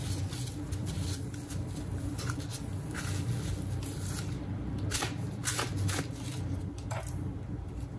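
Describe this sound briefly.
Hands and small tools handling a Samsung Galaxy Note 8 during a battery replacement.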